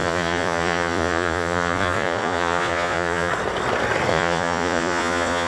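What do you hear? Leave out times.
Model train running on the layout, heard close from a camera wagon riding the track: a steady rolling rush of wheels on rail.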